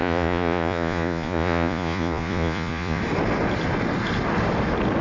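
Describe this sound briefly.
Strong wind buffeting the microphone, with a distant tractor engine running underneath.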